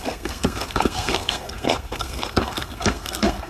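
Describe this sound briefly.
Close-up eating sounds of people chewing rice and fish curry eaten by hand: a steady stream of irregular wet mouth smacks and chewing clicks.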